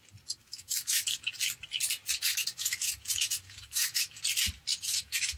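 Plastic infinity cube being folded over and over, its hinged blocks making a run of faint, quick clicks and scrapes, about two to three a second.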